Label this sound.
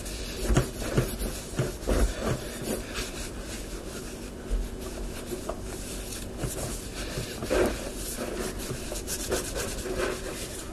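rubbing cloth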